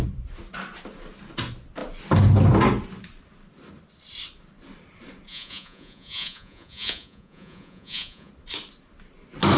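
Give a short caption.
A roll of glass-fibre tape knocking on the plywood floor of a boat hull.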